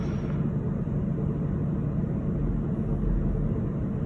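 Steady low background hum, even throughout, with no distinct sounds on top of it.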